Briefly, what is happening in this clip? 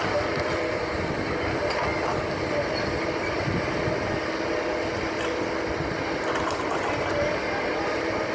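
Tracked forestry harvester's engine running with a steady hum, with scattered knocks and clanks as the boom and harvester head work.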